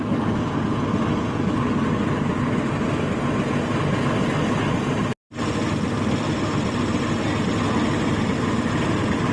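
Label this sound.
diesel locomotive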